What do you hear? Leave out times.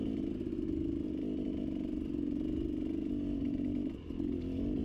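Loud two-stroke enduro motorcycle engine, a 2017 KTM 300 EXC, ridden up a rocky dirt trail. It revs up and down with the throttle.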